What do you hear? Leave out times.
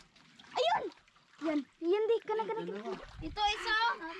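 Water splashing and sloshing in a shallow, muddy fishpond as people wade and work their hands through it, with voices talking over it.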